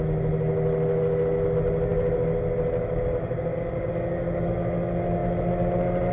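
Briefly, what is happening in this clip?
Ford Focus race car's turbocharged engine under load, heard from inside the cabin. It pulls slowly up through the revs in one gear.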